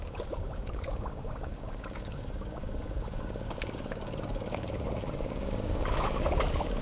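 Water splashing, pouring and trickling in a shallow, muddy draining pond, as hands work through the water, over a steady low hum. The splashing gets busier and louder about five and a half seconds in.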